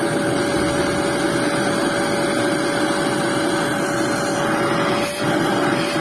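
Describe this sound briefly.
Homelite bagless dual-cyclone vacuum cleaner's motor running at full speed: a steady whine over the rush of air through the unit.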